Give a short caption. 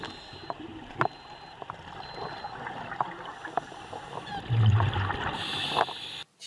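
Underwater sound of a scuba diver breathing through a regulator: a steady rush of noise with scattered sharp clicks.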